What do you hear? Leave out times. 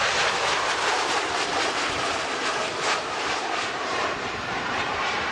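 Boeing 787's jet engines at takeoff thrust as the airliner lifts off and climbs away: a loud, steady rush of jet noise.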